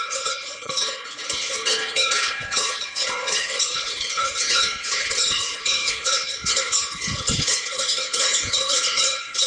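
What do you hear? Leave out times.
Many cowbells of different pitches clanging together in a continuous, irregular jangle.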